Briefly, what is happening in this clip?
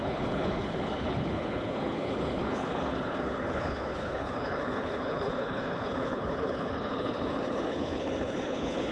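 Radio-controlled model fire truck running: a steady, dense mechanical rumble whose pitch rises and falls slightly.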